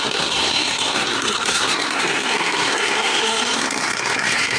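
Small two-stroke engines of gas-powered RC cars running, their pitch rising and falling as the throttle is worked.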